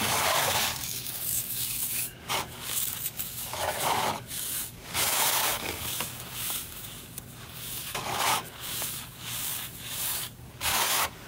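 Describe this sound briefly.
Fingers raking and squeezing crumbled dry floral foam mixed with gym chalk powder.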